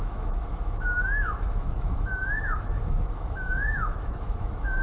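A bird calling over and over: a short whistle that rises, then drops sharply, about once every 1.3 seconds.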